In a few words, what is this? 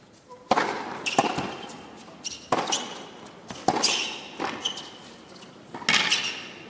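tennis ball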